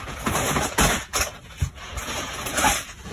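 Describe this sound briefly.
Plastic packaging rustling and objects being handled on a tabletop.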